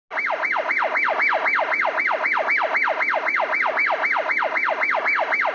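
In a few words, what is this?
siren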